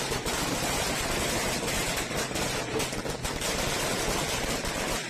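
A string of firecrackers going off in a rapid, continuous volley of loud bangs, dying away just before the end.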